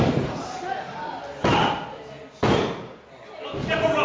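Two sharp hand slaps on the canvas of a wrestling ring, about a second apart: a referee counting a pinfall. Voices are heard around them.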